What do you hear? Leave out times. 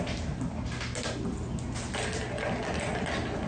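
Kittens playing on a hardwood floor: scattered light knocks, taps and scrabbles of small paws and batted toys.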